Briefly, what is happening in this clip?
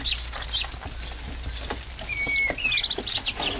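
Muscovy ducklings peeping.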